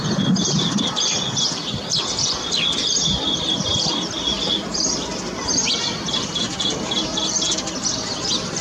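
Green bee-eater calling: many short, high chirps, with a run of rapid trilled notes starting about two and a half seconds in and another starting about five and a half seconds in.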